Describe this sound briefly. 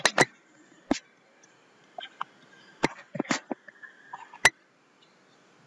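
Pen stylus tapping and scratching on a tablet screen while drawing lines.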